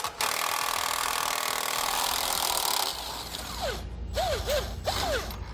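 Milwaukee cordless power tool driving a socket to back out a rusty trailer brake backing-plate bolt. It runs continuously for about three seconds, then in shorter, uneven bursts with a few squeaky chirps.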